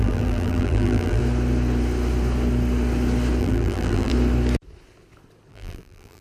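Small aluminium boat under way at speed: its motor runs steadily under the rush of wake, spray and wind. The sound cuts off abruptly about three-quarters of the way through, leaving only quiet water and handling sounds.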